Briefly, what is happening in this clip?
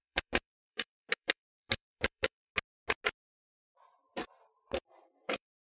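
Small neodymium magnetic balls snapping together one at a time, about fifteen sharp clicks in an uneven rhythm.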